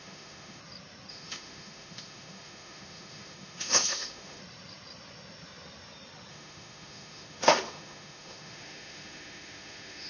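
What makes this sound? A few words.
knocks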